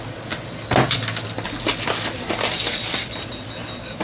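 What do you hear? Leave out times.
Plastic card-pack wrappers crinkling and tearing as trading-card packs are opened and handled, with scattered small clicks.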